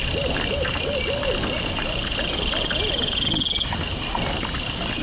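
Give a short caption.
Night chorus of calling animals.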